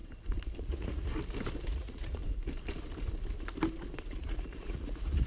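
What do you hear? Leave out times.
Mountain bike clattering down a rocky trail.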